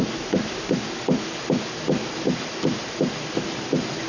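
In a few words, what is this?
knife chopping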